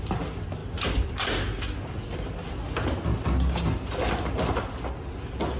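Footsteps and a wheeled hard-shell suitcase being moved across a wood-laminate floor to a room door: a series of light, irregular knocks and clicks a few tenths of a second apart.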